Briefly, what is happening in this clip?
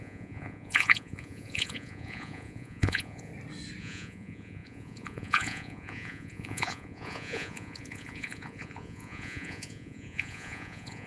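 Water splashing and dripping in a plastic tub as a hand scoops up featherback fingerlings and water runs off the palm: irregular splashes and drips.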